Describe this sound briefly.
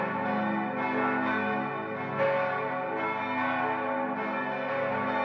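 Five church bells, tuned a°, c♯¹, e¹, f♯¹ and a¹, swinging together in a full peal. Their strikes overlap in a continuous, unbroken ringing.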